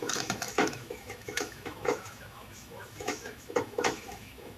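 A white cockatoo chewing at the edge of a wooden box's door frame with its beak: about a dozen irregular sharp cracks and snaps of splintering wood, the loudest about a second in.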